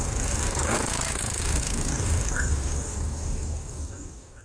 Sound effects > Other mechanisms, engines, machines
bicycle rideby stereo 02
Ride by of an old Panasonic (!) 10 speed coasting down a roughly paved road. Recorded by a Tascam X8 in stereo 1 foot off the ground pointing at the pedals; so the bike pans from one side to the other as it passes. This sample has more tire sound.
chain, wheel, bike